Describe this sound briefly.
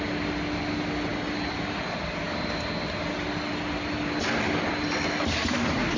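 Bottle filling and capping line running with a steady machine hum and a constant low drone.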